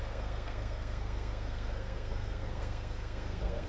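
Steady low rumble with people talking nearby on the street.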